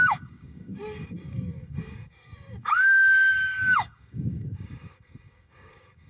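A young woman's high-pitched scream, held at one pitch and dropping off at the end, is cut off less than half a second in; a second held scream of just over a second follows about two and a half seconds in. A low rumble runs underneath and fades toward the end.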